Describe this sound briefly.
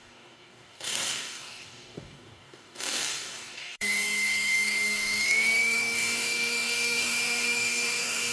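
Cordless drill: a few short bursts as the bit is tightened in the keyless chuck.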